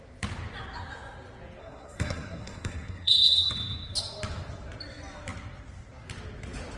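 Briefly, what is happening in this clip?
A basketball bouncing on a hardwood gym floor and sneakers squeaking during play, with players' indistinct shouts echoing through the large hall.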